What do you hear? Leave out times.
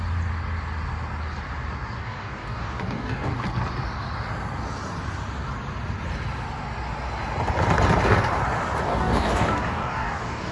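Road traffic passing on a busy street.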